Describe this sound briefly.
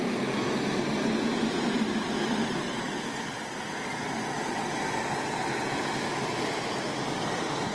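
Wet-road street traffic: tyres hissing on wet asphalt as cars and an electric trolleybus pass.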